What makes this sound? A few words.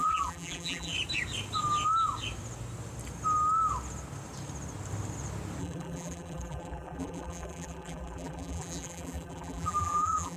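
bird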